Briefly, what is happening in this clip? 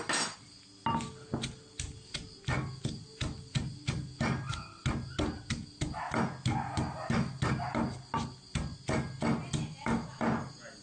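Wooden pestle pounding chopped green chilies in a clay mortar.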